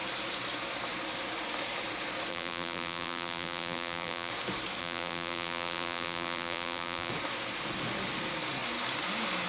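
Battered chicken pieces frying in hot oil in an open aluminium pressure cooker: a steady, vigorous sizzle and bubbling in the first half-minute after the chicken went into the oil.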